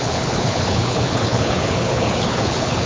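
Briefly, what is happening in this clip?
Diesel semi-truck engine running at a low idle, a steady low drone under a hiss, as the tractor-trailer creeps backward close by.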